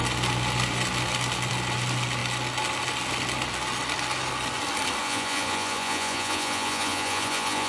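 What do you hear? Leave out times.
Electric countertop blender running steadily as it blends a liquid mixture.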